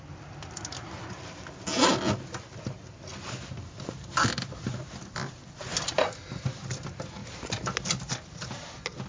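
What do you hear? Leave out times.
Irregular scrapes, rustles and short zipping sounds of hands fastening a zip tie around a part wrapped in soundproofing mat, over a low steady hum.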